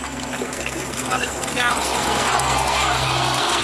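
Sewage sludge pouring from a five-gallon pail into the inlet hopper of a running Vincent KP-6 screw press, over the steady hum of the press. The pouring swells louder in the last two seconds and cuts off suddenly.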